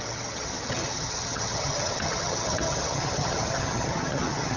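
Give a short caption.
Plastic squeegee working wet window-tint film against the inside of a minivan's rear glass.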